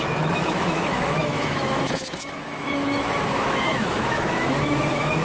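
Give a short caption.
Volvo BM 4300 wheel loader's diesel engine working under load, sped up fivefold, its pitch rising and falling as the loader pushes and lifts dirt.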